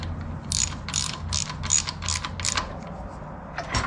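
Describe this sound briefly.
Hand socket ratchet clicking in several short runs of quick clicks as torque converter mounting bolts are tightened, the nuts held with a wrench.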